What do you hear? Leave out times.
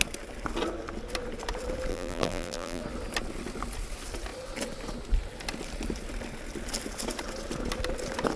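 Mountain bike rolling along a dirt trail: many sharp rattles and clicks as it goes over bumps, a faint hum that rises and falls, and wind rumbling on the microphone.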